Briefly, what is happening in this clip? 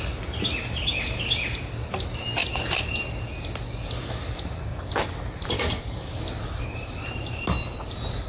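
A knife shaving curls of wood from a stick, a sharp scrape at each stroke, coming irregularly with pauses between. Birds chirp faintly now and then.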